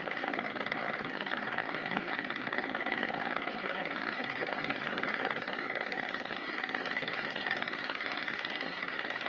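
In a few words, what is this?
outboard motor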